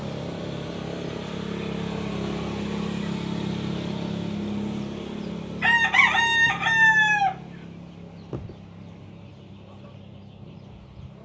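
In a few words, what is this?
rooster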